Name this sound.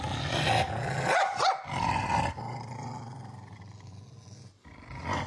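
dog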